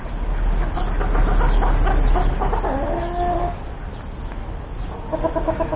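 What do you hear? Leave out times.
Chickens clucking and calling.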